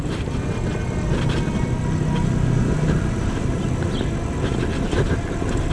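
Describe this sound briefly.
Steady wind rush and tyre hum from an electric bike riding at about 25 km/h on a paved bike lane, with a faint whine that drifts slowly in pitch and a few light knocks from bumps.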